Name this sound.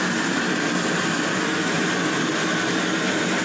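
gas torch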